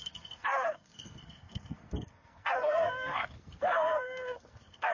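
Hunting beagles baying in the brush: a short yelp, then two longer drawn-out bawls, then another cry near the end, as hounds give voice while running a rabbit's scent. Brush rustles between the calls.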